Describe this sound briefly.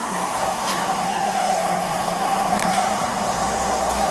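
Battery-powered electric lift motor of a semi-electric stacker running with a steady hum as it drives the platform lift, worked from the push-button pendant.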